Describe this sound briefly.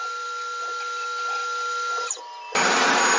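Tormach 1100MX CNC mill cutting a pocket in plywood with a 1/4 inch end mill: a steady spindle whine over the hiss of the cut.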